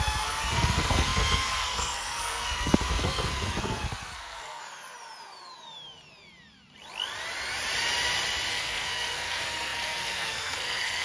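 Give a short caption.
Electric drill boring out the old wooden handle wedged in an axe head's eye. Its motor whine wavers in pitch as the bit bites into the wood, with knocking from the bit underneath.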